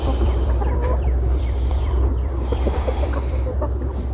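Chickens clucking in short scattered calls over a steady low rumble, with a sharp click near the end.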